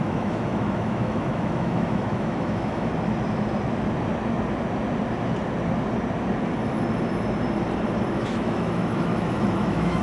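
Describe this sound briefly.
NJ Transit multilevel coaches rolling out of the station, a steady rumble of wheels on rail with thin, intermittent wheel squeal.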